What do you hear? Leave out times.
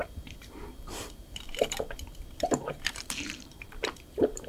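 Close-miked drinking of iced drinks through a straw: a string of short sips and swallows.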